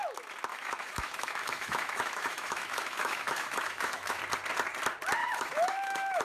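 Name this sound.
audience applause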